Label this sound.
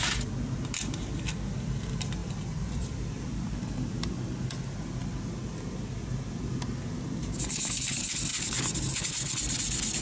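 sanding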